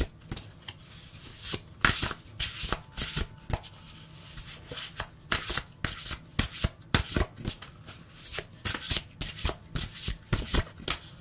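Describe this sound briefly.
Deck of oracle cards being shuffled by hand.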